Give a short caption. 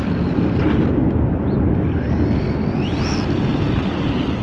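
Wind buffeting the microphone.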